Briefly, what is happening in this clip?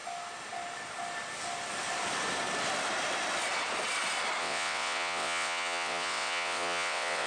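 Level-crossing warning bell dinging steadily.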